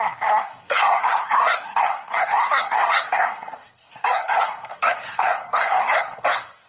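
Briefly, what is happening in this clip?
Two chow chow puppies barking and growling at each other in rapid volleys of short, high yaps while squabbling over a treat.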